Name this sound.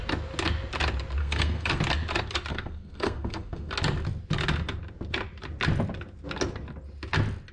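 gearbox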